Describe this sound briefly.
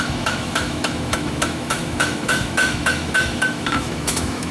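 Hand hammer striking a red-hot steel horseshoe over the horn of an anvil, opening up the shoe.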